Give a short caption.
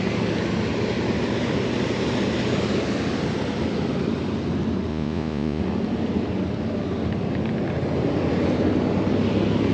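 Steady motor drone on a lake, slowly growing louder, with wind on the microphone and water noise.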